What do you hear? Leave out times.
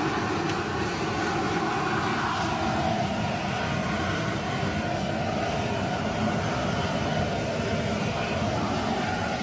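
Steady roar of a propane burner under a large crawfish boil pot at a rolling boil.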